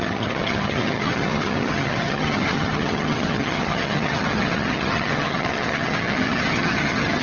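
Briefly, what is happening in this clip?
Hornby 00 gauge model trains running on the layout's track.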